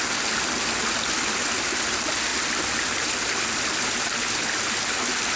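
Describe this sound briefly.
Small creek trickling over rocks: a steady, even sound of flowing water.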